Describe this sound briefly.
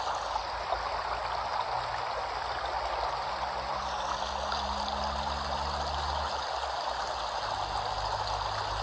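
Flowing water rushing steadily, a continuous even wash of a stream or small waterfall.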